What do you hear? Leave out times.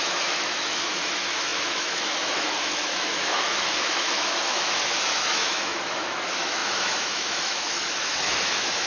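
Positive-and-negative (reverse) twist barbed wire machine running, a steady noisy rush with faint mechanical clicks now and then as it twists the strand wire and wraps the barbs.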